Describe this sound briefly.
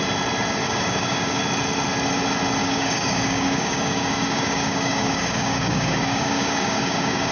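Volvo crawler excavator's diesel engine running steadily under load with a hydraulic whine as it drives its tracks up onto a flatbed truck.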